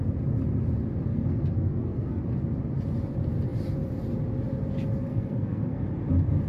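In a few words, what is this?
car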